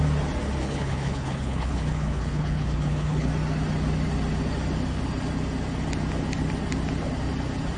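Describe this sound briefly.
BMW 7 Series engine started remotely from its display key.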